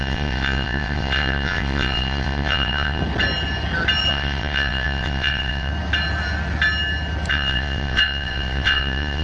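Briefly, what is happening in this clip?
Norfolk Southern diesel freight locomotive passing close.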